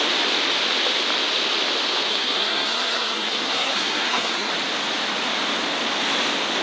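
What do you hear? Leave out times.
Steady rushing outdoor noise that swells and eases slowly.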